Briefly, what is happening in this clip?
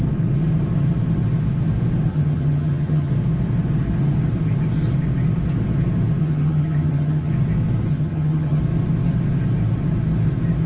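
Steady low rumble inside a Boeing 787-9 flight deck on final approach: airflow and engine noise, unchanging throughout.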